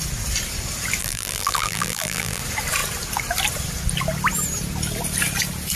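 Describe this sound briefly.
Shallow muddy stream water sloshing and trickling as a bamboo stick is worked through it, with several brief splashes.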